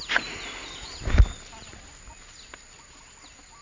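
A single sharp thump about one and a half seconds in, with a smaller knock just before it, over faint bird chirps.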